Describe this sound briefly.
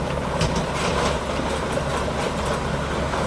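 Komatsu D65P bulldozer's diesel engine running steadily.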